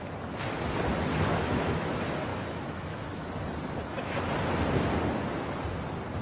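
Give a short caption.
Ocean surf breaking on a sandy beach.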